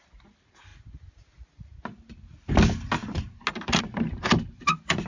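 A quick run of knocks, clunks and rattles starting about three seconds in, the first thump the loudest: a door being worked and the phone being handled.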